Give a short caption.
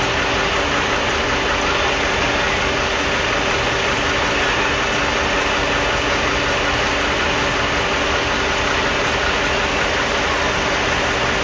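Loud, steady drone of a running engine or turbine with a constant hum and no change in pitch throughout.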